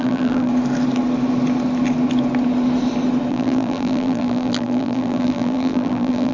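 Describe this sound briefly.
A person biting into and chewing a smoked pork rib: soft, wet mouth sounds with a few small clicks. A steady low hum runs underneath throughout.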